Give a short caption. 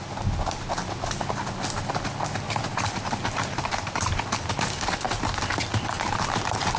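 Hoofbeats of a gaited mountain-horse mare moving at a smooth, even gait on a gravel path.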